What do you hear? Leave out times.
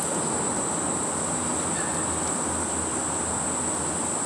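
Steady outdoor ambience.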